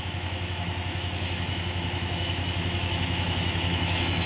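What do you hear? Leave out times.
Diesel locomotive's engine running under load, its low drone growing steadily louder as it approaches and passes.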